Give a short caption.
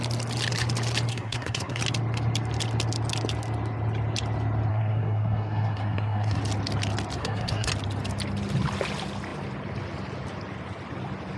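Shallow creek water running over stones.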